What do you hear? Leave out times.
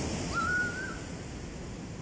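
Gentle surf on a sandy beach.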